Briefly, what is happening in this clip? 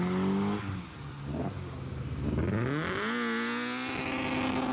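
Several modified cars drive past one after another, their engines revving and sweeping up and down in pitch as they pull away.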